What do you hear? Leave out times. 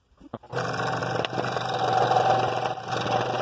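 Scroll saw cutting a 3/4-inch mahogany bowl blank at a 35-degree bevel, the blade running steadily through the wood.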